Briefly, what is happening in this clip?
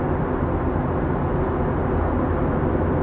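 Cabin noise of an Airbus A321 airliner in flight: a steady low rumble and rush of engines and airflow, heard inside the passenger cabin.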